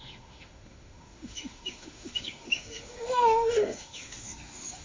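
African wild dogs giving high twittering greeting calls: a quick run of short chirps, about four a second, then one louder whine about three seconds in, rising then falling.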